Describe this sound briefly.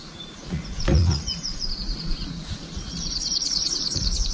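A songbird singing fast, high trills of rapidly repeated notes.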